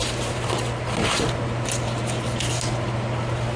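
A sharp plastic clack about a second in, as a hand-held circle paper punch is set down on a desk, followed by a few light clicks of paper and card being handled, over a steady low hum.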